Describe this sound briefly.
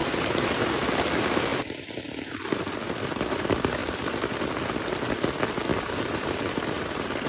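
Heavy rain falling on a nylon tarp and a wooden deck, with runoff pouring off the tarp's edge.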